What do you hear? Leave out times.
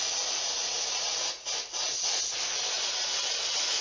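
Spirit box (SB11) sweeping through radio stations: loud, steady static hiss that switches on suddenly.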